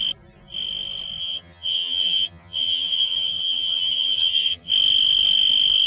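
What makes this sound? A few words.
cricket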